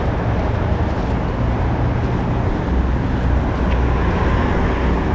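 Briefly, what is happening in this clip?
Street traffic: cars passing by with a steady rumble of engines and tyres, swelling as vehicles go past.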